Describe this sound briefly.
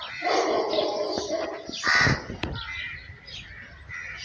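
Birds calling: a constant chatter of small-bird chirps.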